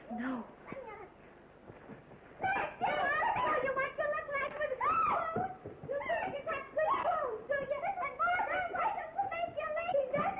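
Women's high-pitched cries and shrieks with no clear words, starting about two seconds in and going on in quick bursts as they scuffle. The sound comes from a worn early-1930s film soundtrack.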